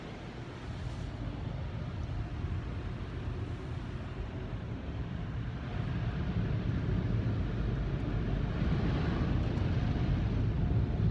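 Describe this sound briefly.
Automatic car wash machinery heard through the closed car's cabin.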